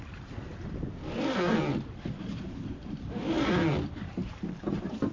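River water rushing and splashing around a wooden river boat in a stretch of faster current, swelling in surges about every two seconds over a steady rumble, with wind on the microphone.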